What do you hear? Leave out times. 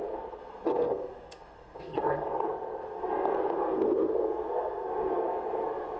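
Handheld fetal Doppler's loudspeaker giving a loud, steady static hiss, with scratchy crackles and sweeps as the probe is moved over the pregnant dog's gelled belly in search of the puppies' heartbeats.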